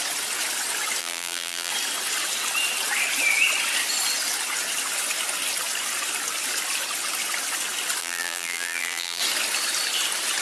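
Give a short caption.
Stone pestle knocking and grinding in a stone mortar (ulekan and cobek), crushing whole chilies and garlic into sambal.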